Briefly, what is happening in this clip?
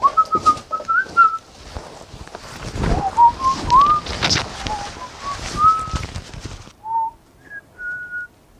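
A man whistling a simple tune in short sliding notes, over the rustle and flap of clothing as he pulls off a sweater and swings on a leather jacket.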